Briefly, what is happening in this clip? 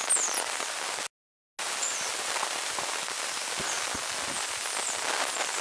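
Banded mongoose troop foraging in dry grass and leaf litter: steady crackling and scratching with scattered clicks.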